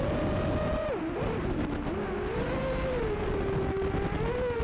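FPV quadcopter's brushless motors and propellers whining, the pitch following the throttle: steady at first, a drop about a second in, then rising and falling as the quad manoeuvres.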